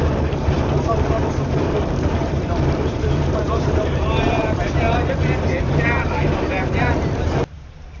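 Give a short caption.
A river tour boat's engine runs as a steady low drone.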